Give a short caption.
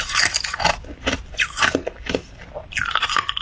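A person chewing hard ice cubes, a dense, irregular crunching and crackling of breaking ice in the mouth.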